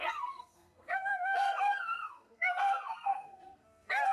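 Small dog howling, head thrown back: four howls in a row, each sliding up and then down in pitch, the second the longest.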